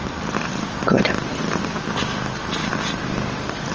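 A black domestic cat purring steadily, filmed up close, with one brief louder sound about a second in.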